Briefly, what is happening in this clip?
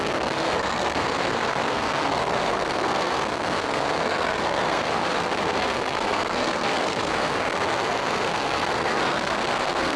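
Steady, loud rushing hiss on the onboard FPV recording of a Nano Skyhunter RC plane in flight, with no clear motor tone standing out.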